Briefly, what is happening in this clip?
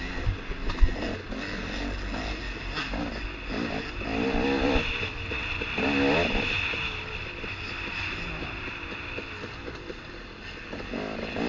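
KTM 250 XC-W two-stroke dirt bike engine, heard on board, revving up and down over and over as the throttle is opened and closed.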